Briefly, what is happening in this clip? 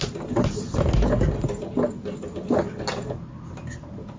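Kenmore 385.19606 computerized sewing machine stitching a decorative letter pattern.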